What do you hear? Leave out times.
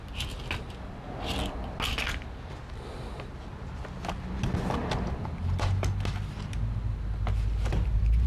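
Scattered small clicks, taps and short scrapes of hand tools and small parts being handled while a laptop is taken apart.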